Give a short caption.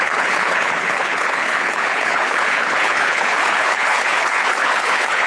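Audience applauding steadily, a dense even clapping that neither builds nor fades.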